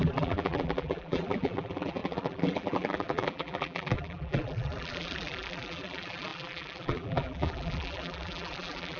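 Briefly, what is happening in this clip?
Ground firework battery (batteria sanseverese) going off: a rapid chain of firecracker bangs and crackling.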